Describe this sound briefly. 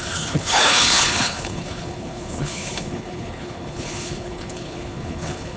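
Loaded autorack freight train rolling through a grade crossing: a steady rumble and rubbing of steel wheels on the rails under a constant low hum.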